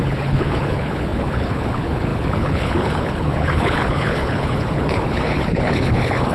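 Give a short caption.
Sea kayak paddle strokes splashing and choppy water slapping against the kayak, with wind on the microphone.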